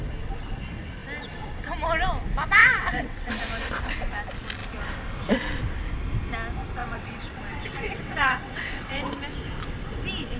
Record by : Alexandros Hadjitimotheou
21 August, 09:07